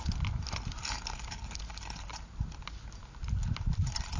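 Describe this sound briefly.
Footsteps of a person walking on a hard lane surface: a run of irregular sharp clicks over low rumbling thumps.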